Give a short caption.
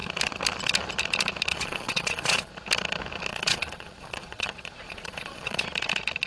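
Polaris four-wheeler running along a rough dirt trail, its engine noise mixed with frequent rattles and knocks as it bumps over the ruts.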